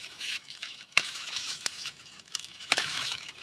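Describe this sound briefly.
Broccoli side shoots being snapped off the plant by hand: faint rustling of the leaves, with two sharp snaps of the stems.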